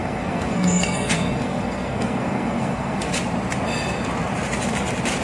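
Scissors cutting through folded paper: a few faint, irregularly spaced snips.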